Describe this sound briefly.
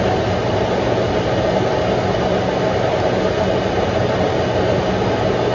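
Kitchen range hood exhaust fan running steadily: an even rushing noise with a low motor hum.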